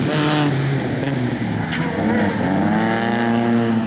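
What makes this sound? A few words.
race car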